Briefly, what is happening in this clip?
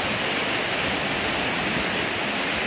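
Steady rush of a mountain waterfall and stream, a full even hiss.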